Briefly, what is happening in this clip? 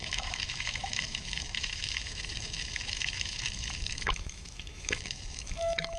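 Underwater sound heard through a diving camera's waterproof housing.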